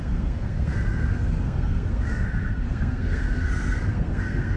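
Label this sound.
crow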